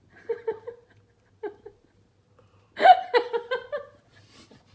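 People laughing: a few short giggles, then a louder burst of laughter about three seconds in.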